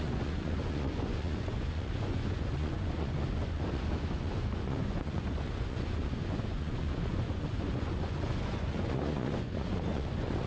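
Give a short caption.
Steady rushing wind and road noise of a car driving at speed, with wind buffeting the microphone.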